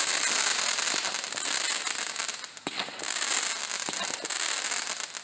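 Fireworks crackling: a dense, continuous run of rapid small pops and fizzing. It eases briefly about two and a half seconds in, then picks up again.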